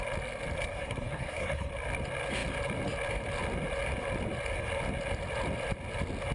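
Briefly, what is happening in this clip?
Steady wind rumble on the microphone and road noise from a camera on a bicycle climbing a hill.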